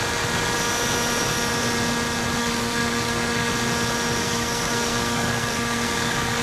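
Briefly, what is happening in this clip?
Electric brushless motor (NTM 2836 1200 kV) driving a 10x5 APC propeller on a flying wing in flight: a steady, loud drone heard from on board.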